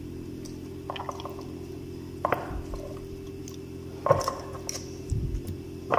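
Raw chicken drumsticks being set down by hand in a glass bowl of spices and ketchup: a few soft, wet squishes and light knocks against the glass, over a faint steady hum.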